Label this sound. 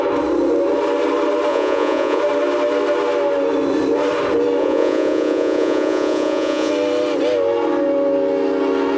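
steam whistle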